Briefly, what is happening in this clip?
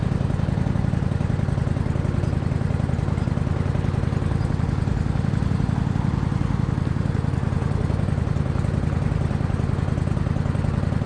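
Cruiser motorcycle engine running at a steady idle, an even low note with no revving.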